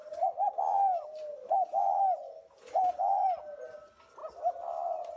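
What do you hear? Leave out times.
Spotted doves cooing in runs of short, repeated low notes.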